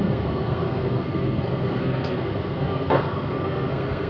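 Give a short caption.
Steady mechanical hum of kitchen machinery.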